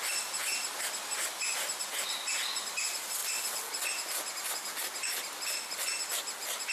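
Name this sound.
hide scraping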